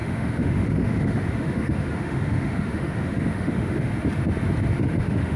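Wind buffeting the phone's microphone: an irregular low rumble that rises and falls in uneven gusts.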